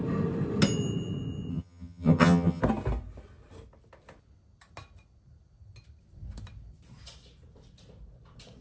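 A steady rushing noise with a sharp click about half a second in, cut off abruptly about one and a half seconds in. Then an air fryer basket is pulled open with a brief clatter, followed by faint clicks and rustles of foil and dishes.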